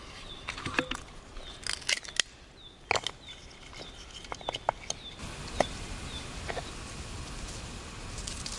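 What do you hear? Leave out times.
Hatchet with its blade wedged in a small log, knocked down onto a wooden chopping block to split the log: a series of sharp wooden knocks, irregularly spaced.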